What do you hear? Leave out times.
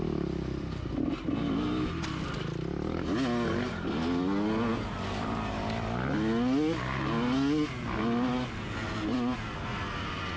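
Dirt bike engine revving up and down as it is ridden.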